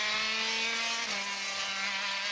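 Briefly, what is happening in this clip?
Racing go-kart engine running at high revs as the kart drives the coned course.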